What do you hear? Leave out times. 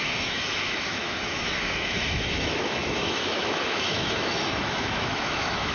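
Twin jet engines of a Boeing 737 cargo jet running at taxi power, a steady whine over a rushing roar that swells and eases slightly as the aircraft taxis and turns onto the runway.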